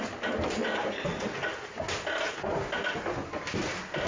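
Footsteps and irregular knocks on the metal floor of a helicopter's hollow cargo cabin, a few sharp thuds spaced unevenly.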